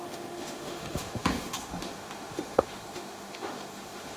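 Chewing a crispy pizza crust cooked on a tava: a few faint, scattered crunches and clicks from the mouth.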